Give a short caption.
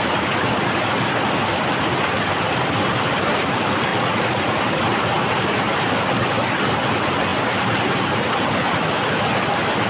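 Shallow rocky stream rushing and splashing over boulders in small rapids, a steady even rush of water.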